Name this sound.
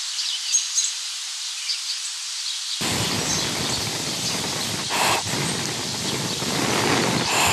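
pine needles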